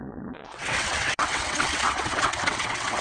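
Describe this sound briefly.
Water jetting from a standpipe and splashing into a pond, first slowed down and muffled.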